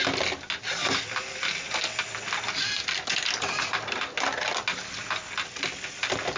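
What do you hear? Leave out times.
LEGO Great Ball Contraption module running: small plastic LEGO balls clicking and clattering through the plastic tracks and lifts.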